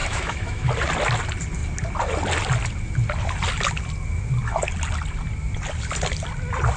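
Footsteps wading through shallow mangrove water, a splash with each step, coming irregularly about once a second.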